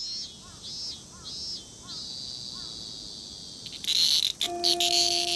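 Cicadas buzzing in pulsing bursts, swelling into a loud dense buzz about four seconds in. Near the end, a few held chime notes start over the buzz.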